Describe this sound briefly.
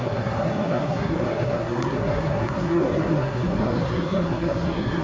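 Steady hum and rumble of station ambience on a Shinkansen platform, with two steady electrical hum tones, one of them coming and going.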